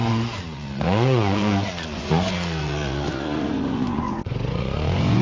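Beta trials motorcycle engine revved in quick throttle blips, its pitch swelling up and dropping back several times, with one longer slow fall in pitch midway as the throttle is rolled off.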